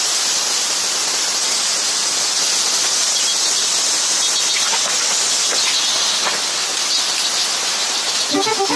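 Steady high-pitched chorus of insects in summer woodland, with a few faint clicks around the middle.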